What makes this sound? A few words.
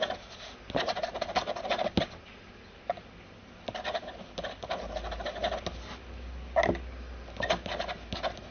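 dip pen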